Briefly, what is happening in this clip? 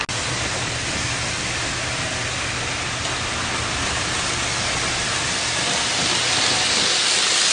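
Model trains running on the layout's track.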